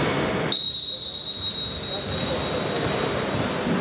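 A long, loud, high whistle blast, one steady note starting a little under a second in and held for about three seconds, over the voices and noise of a sports hall.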